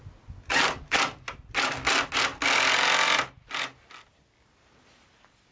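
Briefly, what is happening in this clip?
Cordless impact driver driving a screw into a wooden frame brace. It runs in several short bursts.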